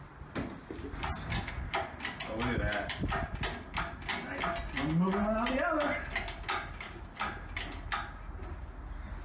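Irregular clicks and knocks of hand work on the car and the engine hoist, with a short bit of voice around the middle, the loudest a rising-then-falling call about five seconds in.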